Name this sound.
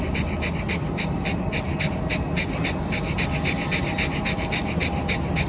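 dog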